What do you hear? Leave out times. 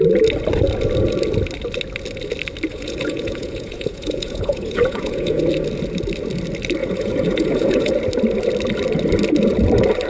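Muffled underwater water noise picked up through a camera housing.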